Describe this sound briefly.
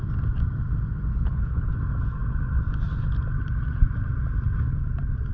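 Outboard motor of a river pirogue running steadily, a low drone with a constant higher hum.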